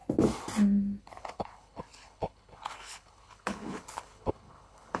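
Cardboard lid of a smartphone box being lifted off and handled: a sharp knock near the start, then light scraping and rustling of paperboard.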